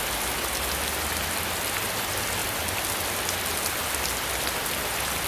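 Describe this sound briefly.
Steady rain falling.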